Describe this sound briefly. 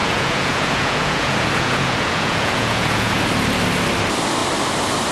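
Steady rushing noise of a fast mountain river.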